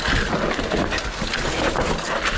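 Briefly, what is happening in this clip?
GT Sanction enduro mountain bike descending a rough dirt and rock trail, heard from a chest-mounted camera: tyres crunching over the ground with many irregular knocks and rattles from the bike.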